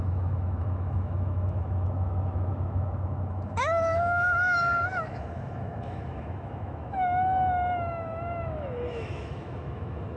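Two long, high wordless vocal calls over a steady low hum. The first is held for about a second and a half. The second is held for about two seconds and slides down in pitch at its end.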